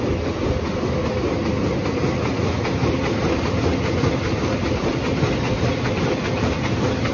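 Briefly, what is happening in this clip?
Twin-lane paper hamburger-box making machine running at speed: a steady, dense mechanical clatter from its feeders, belts and rollers, with a low hum underneath.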